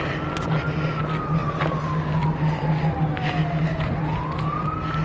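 A siren wailing in slow cycles, each rising quickly and then falling slowly, about every four seconds, over a steady low hum.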